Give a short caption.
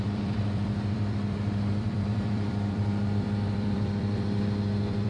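Cessna 172R's diesel engine and propeller running steadily in flight, a constant low drone heard inside the cockpit.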